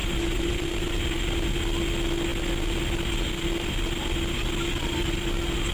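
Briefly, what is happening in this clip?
Cabin noise inside a Boeing 787-8 Dreamliner airliner taxiing with its jet engines at idle: a steady rumble with a constant mid-pitched hum over it.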